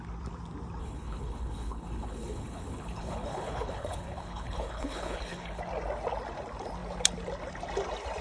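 Shallow river water gurgling and trickling, getting busier about three and a half seconds in, over the faint low hum of a spinning reel being cranked. One sharp click comes near the end.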